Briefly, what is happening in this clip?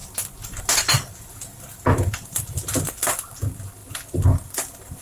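Onion pieces frying in hot oil in a nonstick pan.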